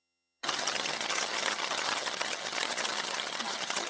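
Steady patter of rain, a dense hiss of fine ticking drops, starting suddenly about half a second in.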